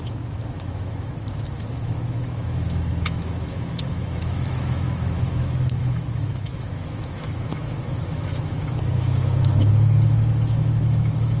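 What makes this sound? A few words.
socket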